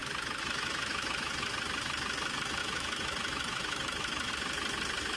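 Hyundai Porter's common-rail diesel engine running steadily on starting ether during an injector return-flow test. It will not keep running on its own fuel, which the mechanics put down to no fuel rail pressure.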